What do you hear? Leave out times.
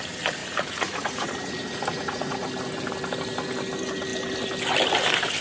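Water pouring from a pipe into a plastic tub and splashing, with scattered small knocks and the submersible pump's faint steady hum underneath.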